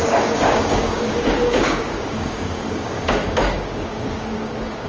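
Kintetsu limited express electric train pulling out of the station, its running rumble fading as it leaves, with pairs of sharp clacks as wheelsets cross rail joints about two seconds in and again about three and a half seconds in.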